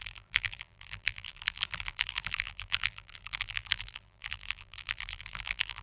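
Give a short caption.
Fast touch-typing on an HMC C386SX mechanical keyboard with vintage Cherry MX Blue switches under original Cherry doubleshot keycaps.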